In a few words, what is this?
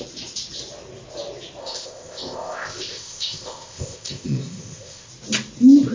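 bag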